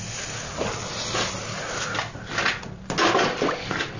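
Water poured from a tin can onto a red-hot steel bar over a slack tub, hissing and splashing as it cools part of the bar, with a louder burst about three seconds in. The cooling keeps only the hottest part soft, so that the upsetting blows move that part most.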